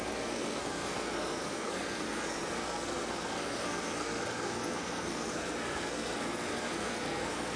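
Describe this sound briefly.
Cessna 172's piston engine and propeller running steadily, heard as a loud drone inside the cockpit.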